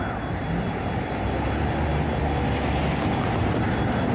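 An approaching train: a low rumble that grows steadily louder.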